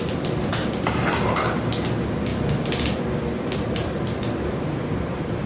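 Cumin seeds sizzling in hot oil in a kadhai: a steady hiss with scattered sharp pops and crackles as the seeds splutter, the tempering (tadka) stage.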